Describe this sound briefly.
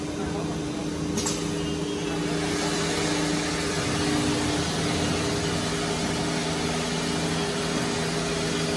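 Four-head nesting CNC router running with its dust extraction: a steady machine hum over a broad hiss.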